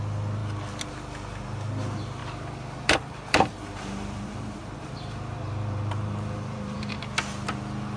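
Hands handling a plastic radiator fan shroud, with sharp clicks and knocks, the two loudest close together about two and a half and three seconds in, and a few lighter taps. Under them runs a steady low mechanical hum.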